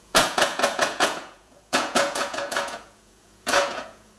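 Metal baking tin full of cake batter knocked down repeatedly on the tray beneath it: two quick runs of about half a dozen sharp knocks each, then one more knock. This settles the batter and knocks out its air bubbles before baking.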